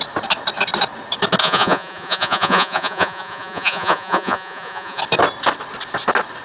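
Steel spanners clinking against a CNC router spindle's collet nut and being set down on the machine bed while the router bit is changed: a scatter of sharp metallic clicks and clanks.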